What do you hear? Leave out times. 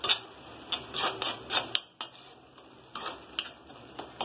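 A steel ladle stirring thick masala paste in a metal kadai.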